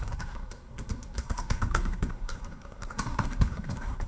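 Typing on a computer keyboard: a quick, continuous run of key clicks as a line of code is entered.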